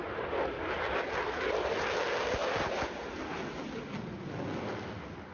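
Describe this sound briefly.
Loud jet noise from an F-22 Raptor's twin Pratt & Whitney F119 turbofan engines.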